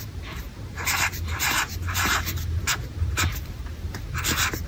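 Green felt-tip marker writing on lined notepad paper: about ten short, faint strokes as a string of digits is written.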